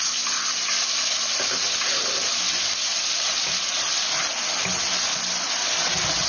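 Chopped watermelon rinds sautéing in a stainless steel pan: a steady frying hiss, with a few soft scrapes and knocks as a wooden spatula stirs them.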